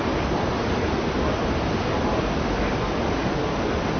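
Steady rushing of churning white water in a cruise ship's wake, stirred up by the ship's azipod propellers.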